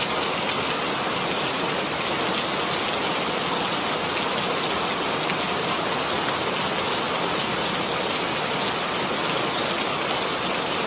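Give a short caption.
Steady rain falling: an even hiss, with the odd single drop ticking out a little louder.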